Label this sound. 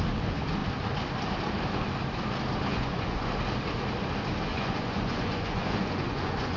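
rain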